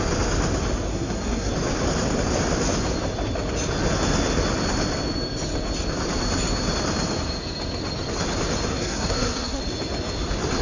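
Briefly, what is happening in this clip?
Freight train of autorack cars passing close by.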